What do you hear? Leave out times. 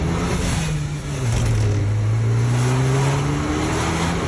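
Opel Astra OPC's 2.0-litre turbocharged petrol four-cylinder, heard from inside the cabin through its loud aftermarket sport exhaust, refitted with a new flex pipe, as the car accelerates.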